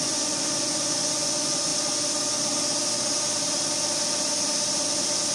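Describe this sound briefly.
Richpeace automatic pillowcase template sewing machine running: a steady mechanical hum with several held tones and a high hiss.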